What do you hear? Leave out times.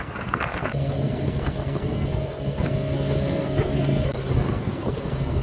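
Motorboat's outboard motor running under way, with wind rushing over the microphone.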